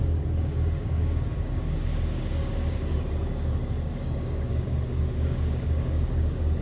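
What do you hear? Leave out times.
A New Flyer D40LF city bus's Cummins ISL 8.9-litre six-cylinder diesel engine running under way, heard from on board.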